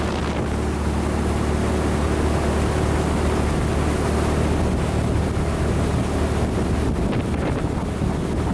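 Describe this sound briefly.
A boat engine running steadily under heavy wind buffeting on the microphone.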